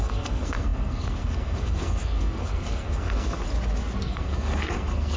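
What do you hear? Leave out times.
Scattered rustling and short clicks of handling, over a steady low rumble.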